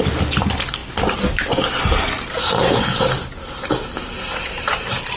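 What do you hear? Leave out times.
Close-miked wet chewing and lip smacking from eating pork carnitas tacos, with sips of water drawn through a straw.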